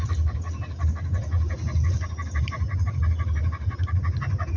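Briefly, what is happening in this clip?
Shaggy, wire-haired dog panting rapidly and steadily with its tongue out, over a steady low rumble.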